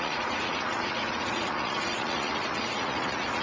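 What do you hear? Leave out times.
Dive boat under way at speed: its engine running steadily under the constant rush of water churning in the wake.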